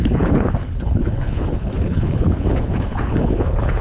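Wind buffeting the microphone of a downhill mountain bike's camera at speed, over a steady rattle and clatter of the bike and its tyres on a rough, muddy trail.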